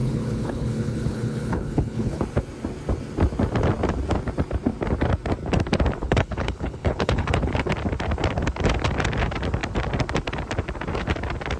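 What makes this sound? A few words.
boat engine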